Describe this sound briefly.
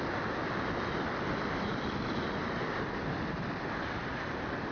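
Airflow rushing over the microphone of a camera riding on a radio-controlled model airplane in flight, a steady roar of wind that swells and dips.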